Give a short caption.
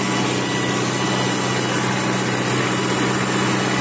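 Mahindra Arjun 555 Power Plus tractor's diesel engine running steadily under load, pulling an 11-tine cultivator with both lift levers fully down, in first gear high range.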